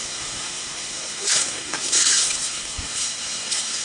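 Handling noise from a ceramic curling wand as it is taken out of the wig's hair: a sharp knock about one and a half seconds in, a short rustling hiss, then a soft thump.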